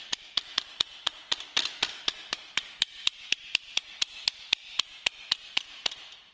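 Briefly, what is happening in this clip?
Hardwood slapper striking a sheet-metal panel held over a forming head.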